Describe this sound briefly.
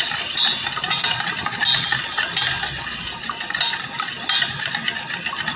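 Wire whisk beating an egg in a stainless steel bowl.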